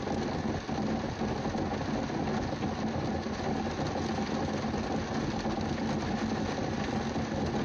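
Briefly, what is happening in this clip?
Heavy rain hitting a car's roof and window glass, heard from inside the car: a dense, steady patter with a low steady hum underneath.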